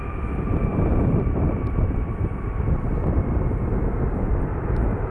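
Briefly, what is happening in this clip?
United Boeing 757-300 jet engines on the landing rollout: a steady rumble with a thin whine that slowly falls in pitch.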